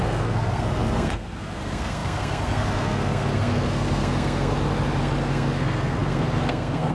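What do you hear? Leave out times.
2010 Dodge Challenger R/T's 5.7-litre Hemi V8 idling steadily.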